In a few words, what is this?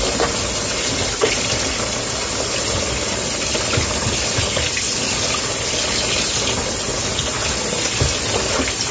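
water tap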